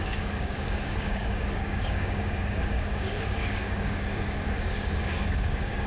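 Outdoor background noise: a low, uneven rumble and a steady low hum, with a few faint bird chirps and a sharp click right at the start.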